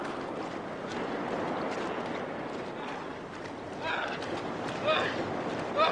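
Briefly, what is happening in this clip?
Steady rush of surf and wind.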